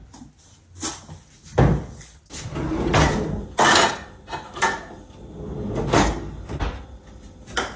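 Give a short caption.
Kitchen cabinet door and drawer opened and shut, with a series of sharp knocks and clunks as a plastic container is handled.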